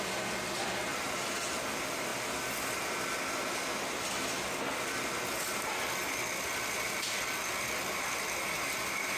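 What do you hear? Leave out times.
Cake factory machinery running with a steady hum, scattered clanks and knocks.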